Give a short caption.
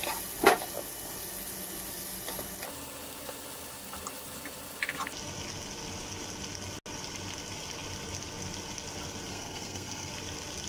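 Chicken and onion masala frying in a non-stick kadai, sizzling steadily, with a wooden spatula stirring and now and then knocking sharply against the pan.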